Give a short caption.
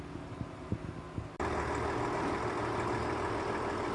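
Heavy truck's diesel engine driving its hydraulic loader crane.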